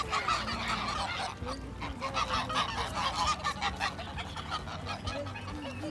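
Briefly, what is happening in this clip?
A flock of domestic geese honking continuously, many calls overlapping, as the birds crowd in to be fed bread.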